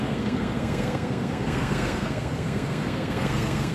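Go-kart engine running steadily at low revs close under the onboard camera, with low rumble from the kart rolling slowly along.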